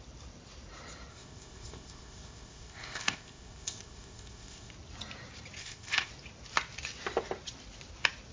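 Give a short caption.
Utility knife cutting the excess rubber of a tyre repair plug off flush with the tread: scattered sharp clicks and short scrapes of the blade against rubber.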